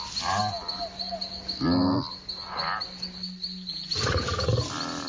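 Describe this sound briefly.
A herd of blue wildebeest grunting.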